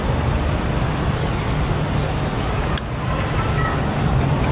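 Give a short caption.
Steady low outdoor background rumble.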